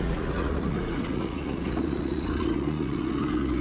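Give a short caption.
Off-road competition 4x4s' engines revving and labouring as they climb rough trail sections, the engine note rising and falling with throttle.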